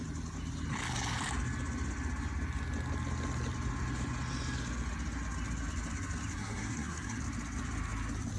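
Horse loping under saddle on soft arena sand under a steady low rumble, with one short, loud rush of noise about half a second in.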